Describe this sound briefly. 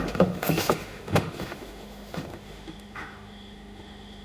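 Camera being handled and set down on a kitchen counter.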